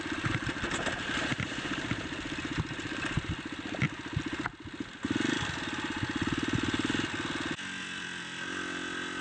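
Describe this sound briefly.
Dirt bike engine running under way, revving up and easing off as the rider rides.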